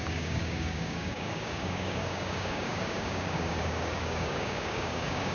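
Steady rushing of the Brule River running high through its lower falls, an even wash of water noise with no breaks.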